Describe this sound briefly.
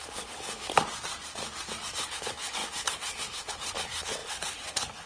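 A spoon stirring thick batter in a bowl, scraping against the bowl's side in quick, even strokes.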